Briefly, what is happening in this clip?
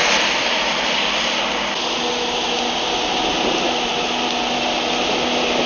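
Claas Jaguar 980 self-propelled forage harvester chopping maize for silage, with the tractors pulling the trailers alongside running too. It makes a loud, steady hiss over a low hum, little changing in level.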